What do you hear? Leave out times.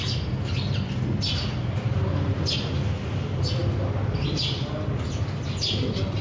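Sparrows chirping.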